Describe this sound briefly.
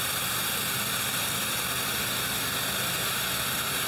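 Gravity-feed paint spray gun hissing steadily as paint is sprayed onto a car roof.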